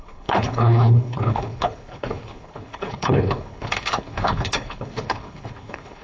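Aluminium extension ladder rattling and clanking under someone climbing it: a loud grating rattle about half a second in, then a run of sharp knocks and clanks as feet and hands take the rungs.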